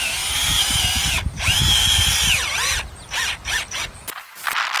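Power drill boring holes for 3/8-inch lag bolts: the motor whines up to speed, runs and winds down, twice, followed by a few short trigger bursts. Near the end a louder, noisier rattling sound starts.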